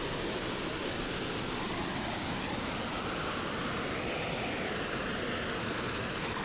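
Steady rushing of a waterfall and its stream, an even wash of water noise.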